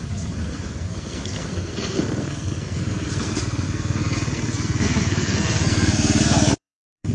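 A motor vehicle engine running steadily and growing louder, with a rising hiss. All sound drops out for a moment near the end.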